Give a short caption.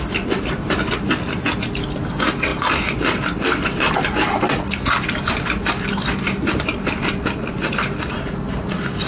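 Close-miked chewing of crispy fried food.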